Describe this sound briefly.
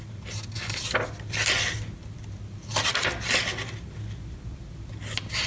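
Thin paper pages of a small Canson A6 sketchbook being turned and handled: several brief rustles and flicks.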